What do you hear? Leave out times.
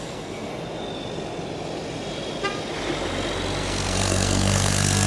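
Road traffic on a highway.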